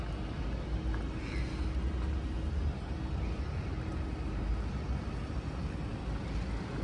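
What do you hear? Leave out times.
City street traffic noise: a steady low rumble of car engines at a traffic-light junction.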